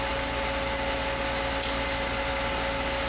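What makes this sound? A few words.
room hum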